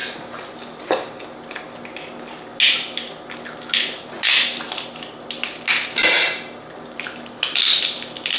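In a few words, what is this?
crab pick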